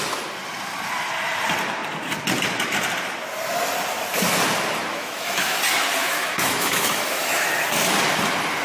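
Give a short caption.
Radio-controlled combat robots driving on wooden skatepark ramps: electric drive motors whine up and down over a continuous rumble of wheels on the boards. Five sharp knocks and slams break in as the robots land, bang into the ramps or hit each other.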